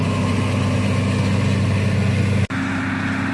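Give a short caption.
Massey Ferguson 6290 tractor's six-cylinder diesel engine running steadily under load as it pulls a working Claas Rollant round baler, growing louder as it comes closer.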